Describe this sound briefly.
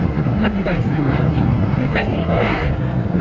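Two women giggling and murmuring under their breath, in short bursts, over a loud steady low rumble.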